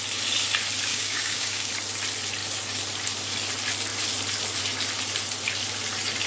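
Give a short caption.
Batter-coated chicken pieces deep-frying in hot oil in a wok, a steady sizzle over a low hum, with a few sharp clicks of metal tongs lifting pieces out.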